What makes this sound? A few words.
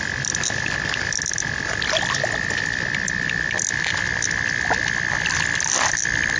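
fish splash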